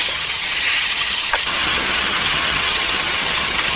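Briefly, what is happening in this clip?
Chunks of meat sizzling and frying in hot oil in a cast-iron pot, with a steady hiss.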